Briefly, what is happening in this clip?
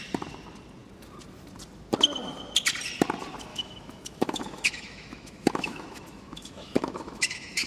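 Tennis rally on a hard court.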